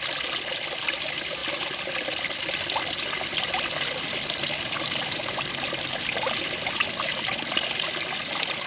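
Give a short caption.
Small garden pond waterfall: water spilling over a stone lip and splashing steadily into the pond below.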